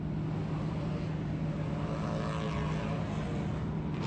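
An engine running steadily with a constant low hum, its pitch shifting briefly about two to three seconds in.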